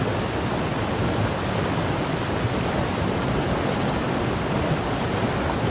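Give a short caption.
Creek water rushing steadily over rocks, an even rush of noise with no other sounds standing out.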